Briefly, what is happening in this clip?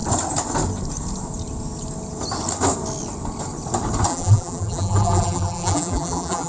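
Hydraulic crawler excavator working: its diesel engine runs steadily under load while the bucket scrapes and knocks against loose soil as it levels mounds of earth, with repeated clanks spread throughout.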